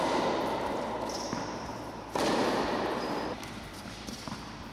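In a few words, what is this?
tennis ball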